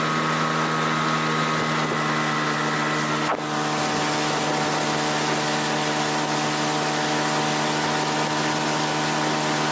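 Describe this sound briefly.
Tohatsu outboard motor running steadily under way.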